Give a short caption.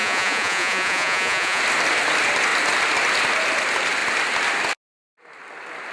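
Concert audience applauding steadily.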